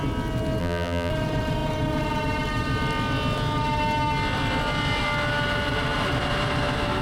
Kantinestraat, Oostende, Belgien - Crangon in Ostend sea lock
Museum trawler Crangon passing through the sea lock in Ostend on its way to the fishing harbour. The whining noise in the second half is the hydraulics of the lock's gate opening. Note the wonderful jazz of the Crangon's 3-cylinder ABC diesel engine. It don't mean a thing if it ain't got that swing... :-)
Zoom H4n, built-in microphones
29 September, 17:44